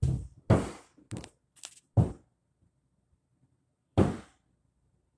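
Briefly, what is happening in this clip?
A series of separate knocks and thunks, about six, from hand work on the tubing and parts at the back of a refrigerator.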